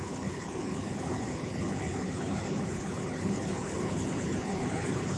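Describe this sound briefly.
Diesel locomotive engine running at a station, its rumble growing slowly louder.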